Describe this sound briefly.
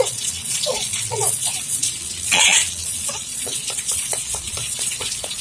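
Baby being fed purée from a squeeze-bottle spoon feeder: wet mouth and lip-smacking sounds with many small clicks.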